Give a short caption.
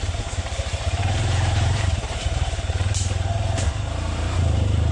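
Honda CRF150L's single-cylinder four-stroke engine running at low speed while the bike rides along a muddy trail.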